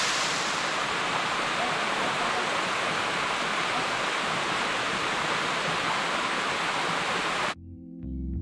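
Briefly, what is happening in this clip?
Water cascading over a rock in a small river waterfall, heard close up as a steady rushing splash.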